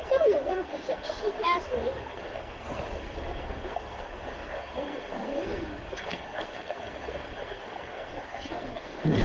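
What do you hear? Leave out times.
Shallow creek flowing steadily over rocks, an even rushing burble.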